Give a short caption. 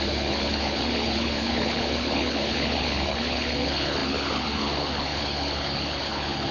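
FLY WING Bell 206 scale RC helicopter running with its rotors spinning, a steady high-pitched whine over a rotor hum whose pitch wavers as the throttle and blades are worked. Its tail rotor has been modified to cut its noise.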